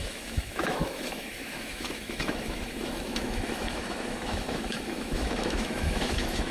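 Mountain bike rolling down a dirt singletrack: tyre noise on the dirt with scattered clicks and rattles from the bike, and a low rumble building toward the end.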